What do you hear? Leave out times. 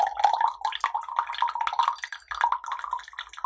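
Green tea poured in a thin stream from a glass pitcher into a tall glass cup, splashing steadily.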